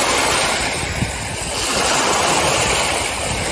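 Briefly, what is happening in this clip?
Small ocean waves breaking and washing up the shore.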